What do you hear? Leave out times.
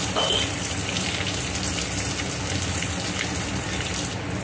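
Potato pieces frying in hot oil in a kadai, a steady sizzle.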